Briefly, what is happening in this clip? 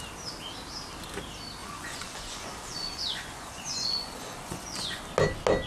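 Metal parts being handled as a piston in a ring compressor is set on a small engine's cylinder: scattered sharp clicks and knocks.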